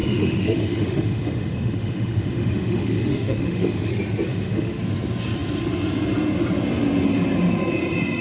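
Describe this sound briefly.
Trenitalia Rock (ETR 521) double-deck electric train running into the platform.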